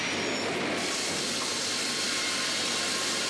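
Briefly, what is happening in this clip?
Automated double-bladed circular sawmill running over a steady motor hum, its blades sawing a spruce log in repeated passes.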